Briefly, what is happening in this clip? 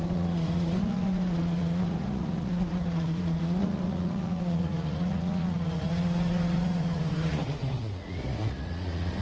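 Multirotor drone's motors and propellers humming close to the onboard camera, the pitch wavering up and down as it manoeuvres.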